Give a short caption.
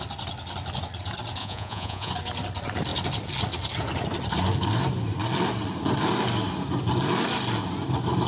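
Drag-racing mini pickup's engine running with a few throttle blips.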